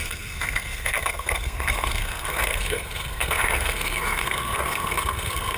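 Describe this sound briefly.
Skateboard wheels rolling on concrete with many sharp clacks and knocks from the board, and a grind along a concrete edge.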